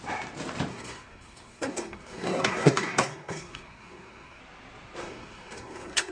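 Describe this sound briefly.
Metal stepladder being handled and carried, clanking and knocking with scraping noises.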